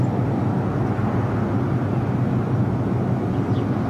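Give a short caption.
Steady low rumble of distant vehicle noise outdoors, with a faint low hum and no distinct events.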